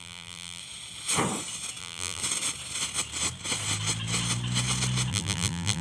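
A small firework goes off with a sudden whoosh, then burns with rapid crackling. A steady low hum joins about three and a half seconds in.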